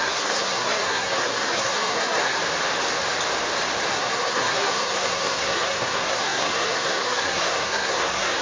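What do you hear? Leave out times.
Steady, even rushing noise with no distinct events, unchanging throughout.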